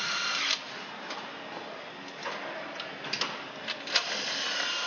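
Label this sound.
power tool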